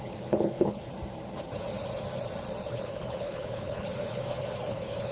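A steady mechanical hum with a faint hiss, like a kitchen fan running. There are a couple of light clicks about half a second in and near the end.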